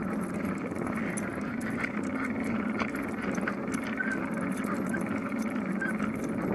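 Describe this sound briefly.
A bicycle rolling along pavement: steady tyre and wind noise on the bike-mounted microphone, with light rattling clicks throughout.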